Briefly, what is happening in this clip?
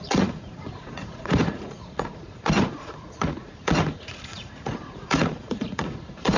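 A cleaver chopping into the husk of a green coconut.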